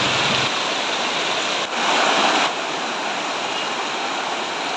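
Fast floodwater rushing in a strong current through yards and along a road: a steady rush of water, its tone shifting abruptly where clips are cut, about two-thirds of a second, two seconds and nearly three seconds in. A low hum sits under the water in the first moment.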